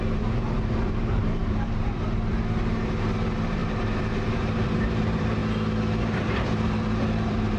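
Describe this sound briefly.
Diesel engines of a road paver and the dump truck feeding it, running steadily at constant speed with an unchanging hum.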